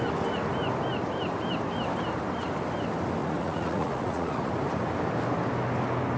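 Outdoor ambience: a steady rushing wash, with a bird calling a run of about ten short, quick, hooked notes through the first three seconds. It stops abruptly at the end.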